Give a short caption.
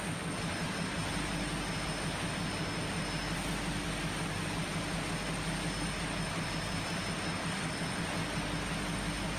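Steady loud din of factory machinery in an industrial hall: a constant roar with two thin high-pitched whines and a low hum that wavers now and then.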